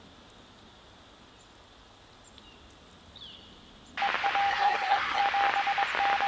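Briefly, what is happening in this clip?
Police scanner radio: a few faint short chirps.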